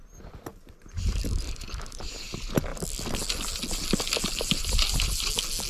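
Fly reel ratcheting as line is wound in on a hooked trout: a fast run of clicks that starts about a second in and keeps on.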